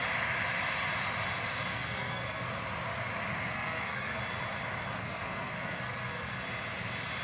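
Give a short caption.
Parked Airbus A320neo's auxiliary power unit running steadily.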